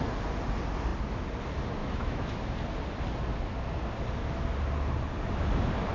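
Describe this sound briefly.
City street noise in drizzling rain: a steady low traffic rumble, with the hiss of vehicle tyres on the wet road swelling several times as cars pass.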